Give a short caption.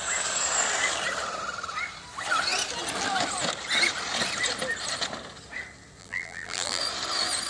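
Radio-controlled trucks' motors whining as they are driven, rising and falling in pitch as they speed up and slow.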